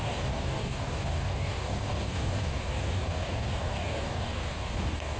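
Steady low outdoor rumble with a few faint high chirps, and one sharp click about five seconds in.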